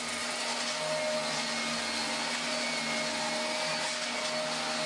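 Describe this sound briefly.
Dyson DC24 upright vacuum cleaner running steadily with a constant whine, sucking porridge oats up off a carpet.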